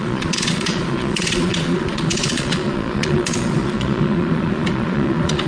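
Torque wrench ratcheting a connecting rod cap bolt down on a 5.7L Chrysler Hemi: short runs of quick pawl clicks with pauses between them, as the bolt is brought up to its first torque stage of 15 foot-pounds.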